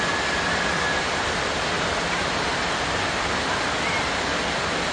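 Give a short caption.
Rain falling steadily, an even, unbroken hiss.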